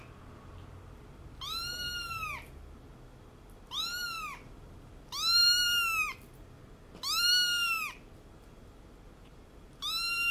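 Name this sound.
cat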